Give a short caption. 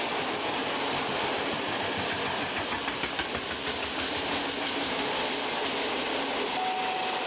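Freight train passing.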